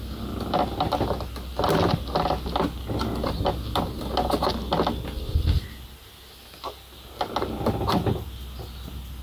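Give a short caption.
Irregular small clicks and rubbing scrapes as a fingertip presses and turns the round plastic battery cap on a Dometic caravan fridge's control panel, working it a quarter turn to get at the AAA battery.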